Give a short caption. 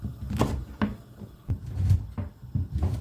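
Kitchen knife chopping peeled quince on a wooden cutting board.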